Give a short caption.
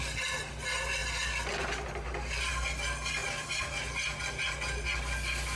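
Wire whisk scraping and rattling rapidly around a nonstick skillet, whisking a butter-and-flour roux smooth.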